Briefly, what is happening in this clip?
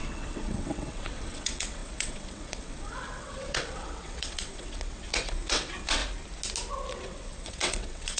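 Twist-grip gear shifter of a synchronized front-and-rear shifting system being turned on the handlebar, clicking through the gears like a ratchet: a series of sharp, irregular clicks, some in quick pairs.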